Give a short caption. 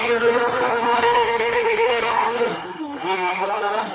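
Small engine of a modified Piaggio Ape three-wheeler revving hard, held high and steady.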